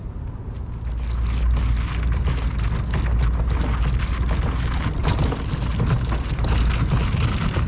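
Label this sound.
kayak trolley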